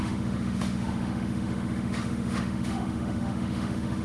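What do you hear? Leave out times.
A steady low mechanical hum, like a motor running, continues throughout. A few light clicks sound over it, as a metal spoon taps a plastic plate while fried fritters are moved onto it.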